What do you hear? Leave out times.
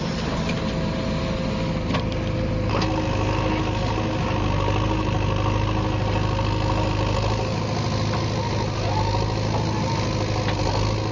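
JCB 3DX backhoe loader's diesel engine running steadily under hydraulic load while it digs and loads, heard from the operator's cab; its note shifts at times, with a few brief knocks.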